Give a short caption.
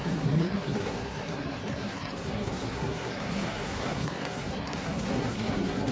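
Heavy rain pouring down steadily.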